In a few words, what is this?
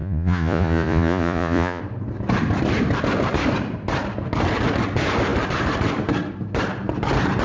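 car exhaust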